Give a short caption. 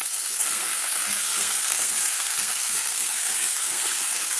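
Fresh coriander leaves sizzling steadily in hot oil in a stainless steel kadai.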